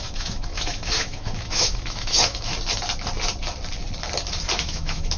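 Foil wrapper of a Panini Spectra football card pack being torn open and crinkled by hand: a run of sharp crackles, loudest just after the start and again around one and a half and two and a half seconds in.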